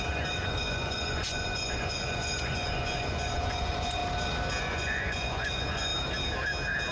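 Streamlined EMD E5 diesel locomotive rolling slowly past with its engine running, a steady rumble with several high steady tones and a fast, even clicking over it.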